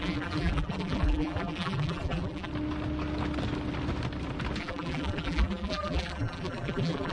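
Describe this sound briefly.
Garbage truck's compactor crushing bulky waste: a dense stream of cracking and snapping over a steady hydraulic whine.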